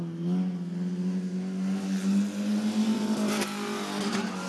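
Bilcross race car's engine running loud at a fairly steady pitch on the track, with two short sharp cracks about three and four seconds in.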